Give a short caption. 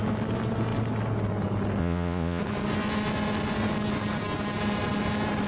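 Small multirotor drone's propellers and motors buzzing steadily close to the microphone, the pitch shifting slightly up and down as it flies.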